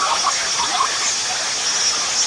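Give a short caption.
Floodwater rushing through a street.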